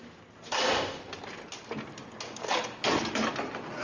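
A glass entry door being pushed open while walking out to the street: two short rushes of noise, about a second in and again about three seconds in, with scattered clicks from the door hardware.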